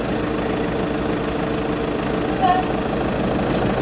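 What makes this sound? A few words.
car engine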